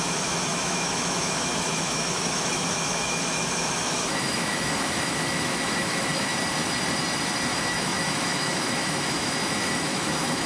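Jet aircraft engines running on a carrier flight deck: a loud, steady noise with high whining tones, which change pitch abruptly about four seconds in.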